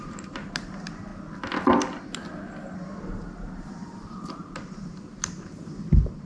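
Small plastic clicks and rustles as hands twist open and fit a battery into a Boya clip-on microphone's small battery holder. The loudest click comes about one and a half seconds in, and a dull low knock comes near the end.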